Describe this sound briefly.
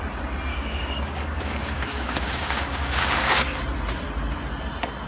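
Handling noise from a knit sneaker being turned over in the hand.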